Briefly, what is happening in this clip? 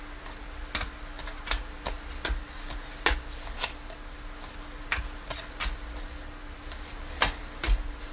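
2014 Panini Prizm football cards being flicked off a hand-held stack and dealt onto piles on a table.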